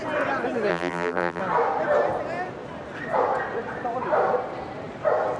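Dogs barking in short clusters, with people talking underneath.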